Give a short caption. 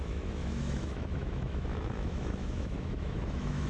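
Kawasaki Versys 650's parallel-twin engine pulling along the road, its pitch rising several times as it accelerates.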